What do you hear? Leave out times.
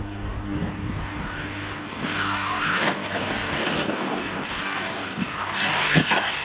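Losi Super Baja Rey large-scale RC truck driving on snow: its electric motor whines, rising as it accelerates, over the crunch and skid of its tyres in the snow.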